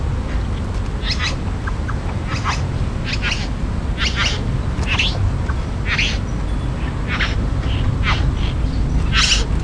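Male satin bowerbird giving a run of short buzzy courtship calls, roughly one a second, with the two loudest near the end.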